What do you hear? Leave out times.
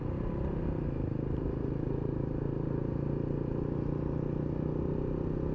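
Motorcycle engine running while riding, mixed with wind and road noise on a bike-mounted camera's microphone. The engine note rises and falls a few times.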